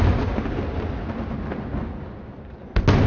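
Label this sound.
fireworks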